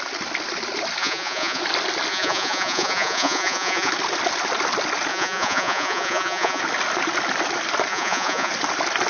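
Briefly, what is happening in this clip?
Small forest waterfall.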